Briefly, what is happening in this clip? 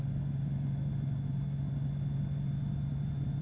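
Touring motorcycle cruising at a steady speed: a constant low engine hum with road and wind noise, and a faint steady high whine above it.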